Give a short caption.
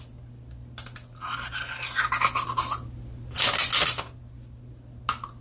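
Metal scooper scraping tomato paste out of a tin can in three short bouts of quick back-and-forth strokes, over a faint steady low hum.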